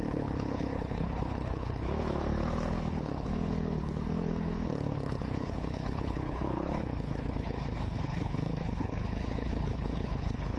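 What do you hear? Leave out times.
Enduro dirt bike engine running and revving up and down as the bike rides a rough, rocky trail, with clattering and a few knocks from the bike over the ground.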